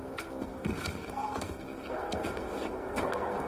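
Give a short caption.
Scattered knocks, clicks and footsteps of a group shifting about on muddy ground, over a faint steady hum.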